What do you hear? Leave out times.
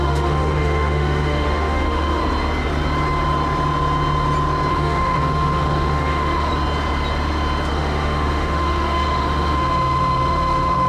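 Yanmar CT-65 crawler tractor travelling, heard from the driver's seat.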